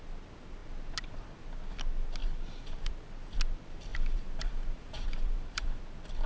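Footsteps on wet gravel and mud, heard through a helmet-mounted camera's housing as a run of sharp clicks about two a second, over a low rumble.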